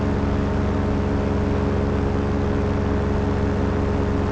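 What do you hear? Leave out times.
Small aircraft engine running steadily in flight, heard from on board at a constant, unchanging pitch.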